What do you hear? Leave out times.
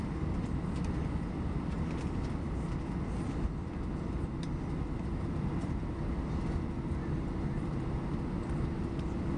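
Cabin noise inside an Airbus A320 taxiing on the ground: a steady low rumble with an even engine hum, no change in pitch or level.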